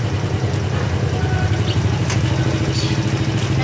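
Small single-cylinder Honda underbone motorbike engine idling steadily. A single sharp click comes a little past halfway.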